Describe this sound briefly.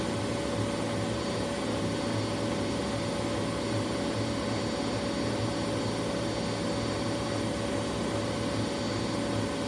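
Whirlpool AWS 71200 front-loading washing machine in its final spin: the drum spinning at high speed with a steady motor whine over an even rushing hum, holding constant throughout.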